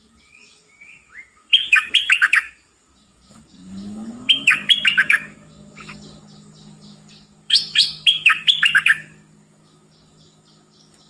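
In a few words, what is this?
bulbul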